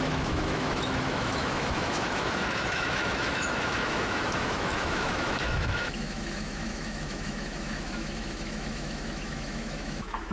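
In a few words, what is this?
rain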